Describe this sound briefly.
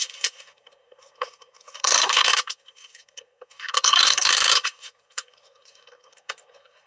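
Glue-up sounds.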